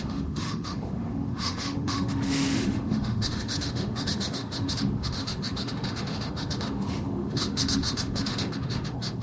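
Marker drawing on cardboard: a faint run of short, quick scratchy strokes.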